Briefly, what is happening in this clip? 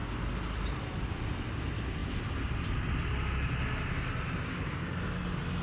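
Skoda Yeti's engine running at low revs as the SUV creeps down a steep steel ramp.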